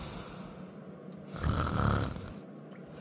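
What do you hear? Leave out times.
A person snoring.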